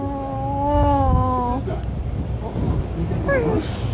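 A baby vocalizing: one long held, slightly wavering 'aah' of about two seconds, then a short falling squeal near the end.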